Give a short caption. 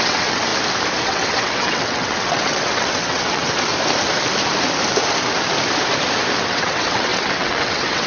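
Steady rushing hiss of water: rain and floodwater running over a flooded road.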